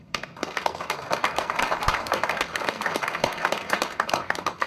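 Audience applauding, many hands clapping together. It begins a moment in and cuts off suddenly.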